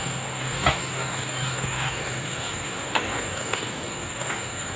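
Steady high-pitched drone of insects, with three short sharp knocks about a second in, near three seconds and at the very end.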